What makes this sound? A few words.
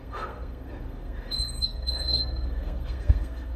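interval timer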